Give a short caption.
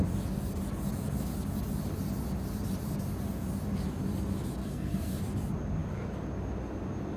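Chalkboard eraser wiping a chalkboard.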